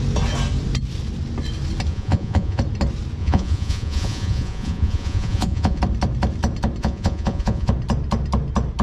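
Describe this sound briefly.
Heavy meat cleaver chopping roast pork and offal on a thick round wooden chopping block.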